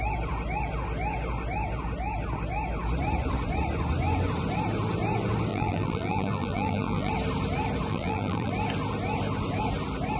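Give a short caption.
An emergency vehicle siren on a fast yelp.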